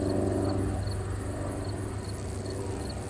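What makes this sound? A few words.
light aircraft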